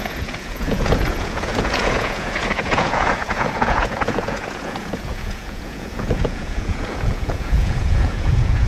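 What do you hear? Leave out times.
Wind buffeting the microphone of a mountain bike rider's camera, with tyres running over a rough trail and the bike knocking and rattling.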